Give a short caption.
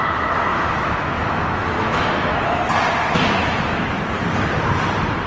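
Field ambience at a softball game.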